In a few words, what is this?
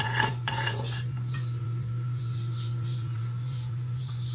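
spoon stirring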